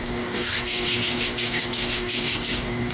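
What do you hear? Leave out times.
Hands working plasticine clay: a soft knock.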